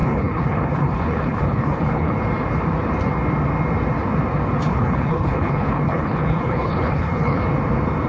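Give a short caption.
Steady drone of an Airbus A319 in flight, heard inside the cabin over the wing: its CFM56-5B jet engines and the rushing airflow, deep and unbroken, with a faint steady high whine on top.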